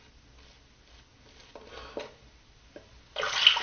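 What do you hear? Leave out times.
A few faint clicks of handling.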